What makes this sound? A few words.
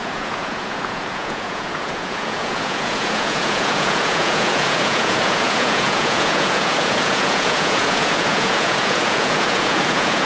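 stream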